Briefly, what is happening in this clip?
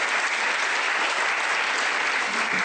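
Crowd applauding steadily.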